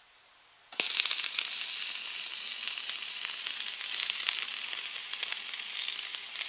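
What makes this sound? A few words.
MIG welder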